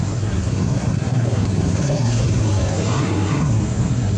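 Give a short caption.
A motor vehicle passing.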